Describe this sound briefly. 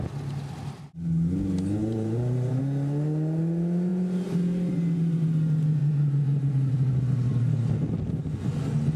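Car engines revving and accelerating away, the pitch climbing and falling again and again as they pull through the gears.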